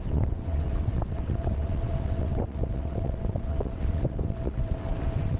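Wind buffeting the microphone over water rushing past the hulls of a Hobie Tiger F18 catamaran sailing at speed. A thin, steady hum joins about half a second in.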